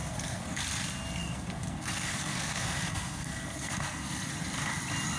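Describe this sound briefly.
Kubota compact track loader with a forest mulcher head working, its diesel engine a steady low drone under load.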